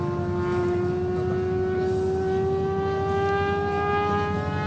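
Motor and propeller of a radio-controlled model Corsair airplane flying overhead: a steady whine whose pitch slowly rises.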